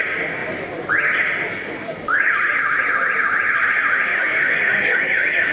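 A siren-like wail: three short rising whoops about a second apart, then a long one that warbles rapidly up and down for over three seconds.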